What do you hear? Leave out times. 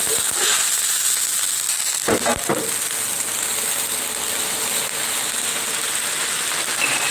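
Pan of curry broth with cauliflower and celery heating towards the boil, giving a steady bubbling sizzle.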